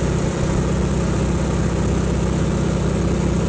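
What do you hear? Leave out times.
Single-engine floatplane's piston engine and propeller running steadily, heard from inside the cockpit.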